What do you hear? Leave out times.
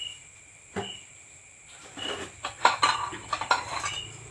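Dishes being washed by hand.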